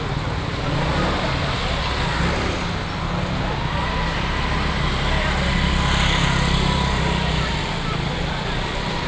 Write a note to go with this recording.
Traditional market, Traffic sound